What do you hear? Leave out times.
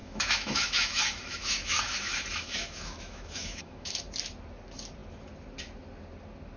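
Light handling noises around a paper-lined springform cake pan.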